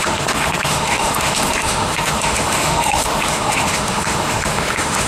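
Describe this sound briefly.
A cat eating wet fish-flake cat food from a plate: a steady run of small, irregular wet chewing clicks and smacks.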